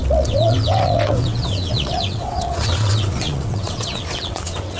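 Many small birds chirping in quick, high, short notes, with a few short lower calls mixed in, over a steady low rumble that fades about four seconds in.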